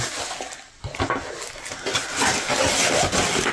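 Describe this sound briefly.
Diamond-painting canvas crinkling and rustling as it is rolled up and handled, with soft, irregular crackles.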